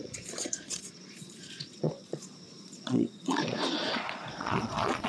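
Close handling noise on a grassy bank: scattered clicks and knocks, then a louder run of rustling and crunching from about two and a half seconds in, as a catfish hanging from a lip-grip tool and its lanyard is handled and carried.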